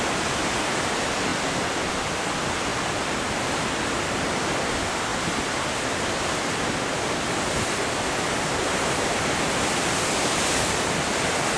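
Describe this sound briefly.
Heavy Pacific Ocean surf breaking and washing white water over and around coastal rocks.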